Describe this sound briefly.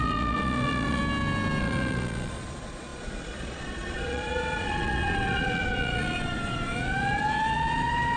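Ambulance siren wailing in two long cycles, each rising and dipping before a slow fall in pitch, over a low engine rumble.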